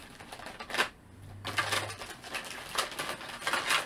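Hands rummaging off to the side for more plastic figure display stands: a single light click about a second in, then a run of soft rustles and small plastic clicks.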